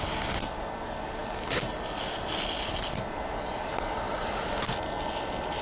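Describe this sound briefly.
High-voltage arc at the output of a flyback transformer driven by a ZVS driver. It hisses in stretches that come and go, with about ten sharp snaps spread through, over a faint steady whine.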